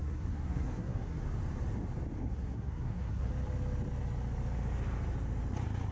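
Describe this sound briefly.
A BMW R 1200 C's boxer twin engine running steadily as the motorcycle cruises, mixed with a constant low rush of riding noise.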